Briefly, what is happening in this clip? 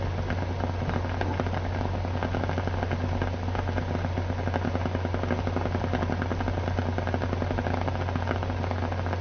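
Steady rain ambience with a low hum underneath and scattered sharp crackling pops throughout.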